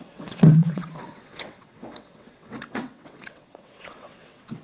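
Handling noise from a phone rubbing against a hand and clothing: one loud bump about half a second in, then scattered light clicks and rustles.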